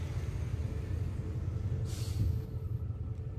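Diesel locomotive of an approaching express train, a steady low rumble, with two short hisses: one at the start and a louder one about two seconds in.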